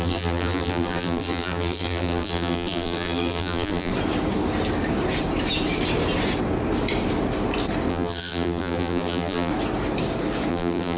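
Eating sounds: scattered soft wet clicks and ticks of rice and curries being mixed and eaten by hand from a plate, with chewing, over a low steady hum.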